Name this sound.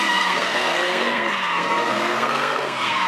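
car tires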